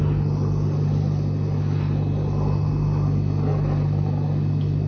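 Steady low hum with no change in pitch or level.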